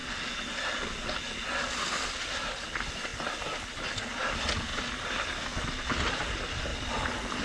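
Trek Slash 7 full-suspension mountain bike riding fast down a rough dirt trail: wind on the helmet-camera microphone, tyres rolling over dirt and rocks, and many small knocks and rattles from the bike over bumps.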